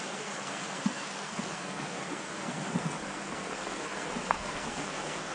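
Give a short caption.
Small, shallow stream running steadily over a stony bed, an even rushing of water.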